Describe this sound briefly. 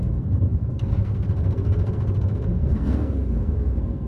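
Sigma prototype race car's engine heard from inside the cockpit, pulling away from standstill at low speed, its revs rising and falling.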